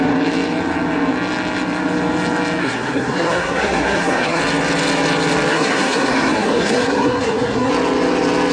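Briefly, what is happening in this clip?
Engines of several race boats running at racing speed, a loud steady multi-toned drone.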